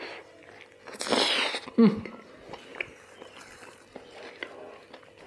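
A man biting and chewing a hot dog close to the microphone, with small wet mouth clicks. About a second in comes a loud breathy rush, then a short falling vocal sound.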